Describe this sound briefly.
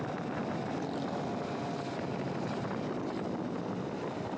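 Steady running noise of a road vehicle on the move: engine hum under road noise, with some wind on the microphone.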